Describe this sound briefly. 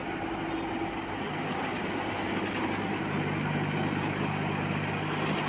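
Engine of a homemade tracked crop-spraying machine running steadily.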